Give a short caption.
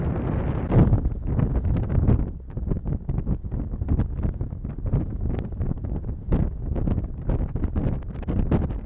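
Wind buffeting the microphone on a moving boat, with water rushing past as a rough low rumble.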